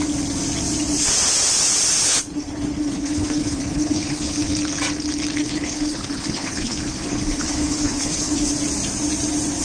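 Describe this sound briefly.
Hot oil sizzling in a pan as garlic cloves and green chillies fry for a dal tadka, stirred with a metal spoon.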